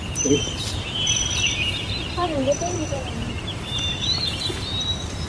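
Small songbirds chirping and trilling repeatedly over a steady low outdoor rumble, with a brief faint wavering call about two and a half seconds in.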